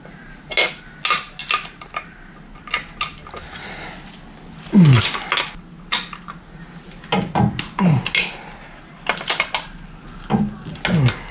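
Metal spanner clicking and clinking on the steel bolts of an outboard motor's lower unit as they are loosened, a string of sharp irregular clicks. Three short sounds slide down in pitch, about five, seven and a half and eleven seconds in.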